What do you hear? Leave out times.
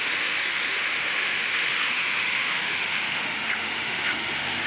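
Steady rain hiss with scattered drop taps.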